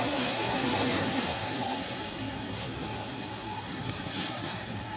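Amtrak Cascades Talgo passenger train running past along the platform. Its rushing rail noise slowly fades as the last cars go by and the train moves away.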